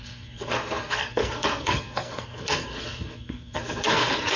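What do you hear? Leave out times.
Plastic clicks, taps and rustling from a vintage TMNT deluxe collector's figure case being opened and its black plastic figure tray handled.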